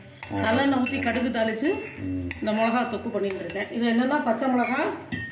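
A woman talking, with light clinks of steel utensils against a pan.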